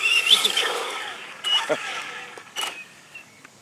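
A man laughing in a high, wavering whinny-like laugh that fades out over the first second and a half, followed by a few short, faint sounds.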